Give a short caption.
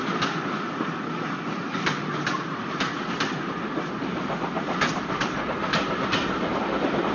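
Long HO-scale model freight train of hopper wagons running on model track: a steady rumble with a rapid clickety-clack of the wagon wheels over rail joints.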